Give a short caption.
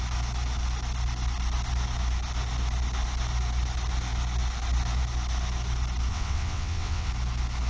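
Steady low hum with an even hiss.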